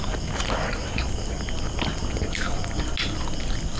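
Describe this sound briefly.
Close-miked chewing of pav bhaji, soft bread and mashed vegetable curry eaten by hand: wet mouth smacks and many small clicks.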